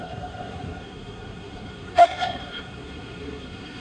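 Swiss electric locomotive's horn: the fading tail of a long blast, then one short, loud toot about two seconds in, over the steady rumble of the approaching train.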